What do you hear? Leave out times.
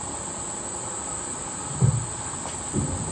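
A steady, high-pitched shrill chorus of rainforest insects.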